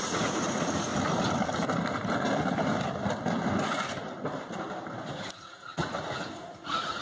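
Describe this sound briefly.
Drive motors of a converted electric wheelchair sumo bot running as it rams and shoves a dishwasher.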